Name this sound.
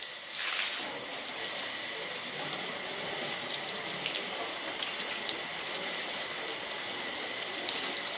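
garden hose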